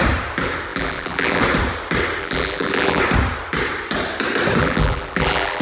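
Tap shoes' metal taps striking the floor in a steady run of sharp clicks, about two to three a second, each ringing briefly.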